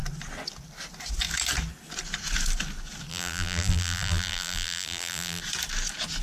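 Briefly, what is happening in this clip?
Hands working a large rubber engine hose onto its fitting: irregular clicks, light knocks and rubber rubbing on plastic.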